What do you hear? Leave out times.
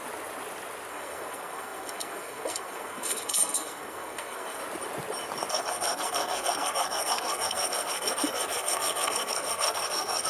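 A stream flowing.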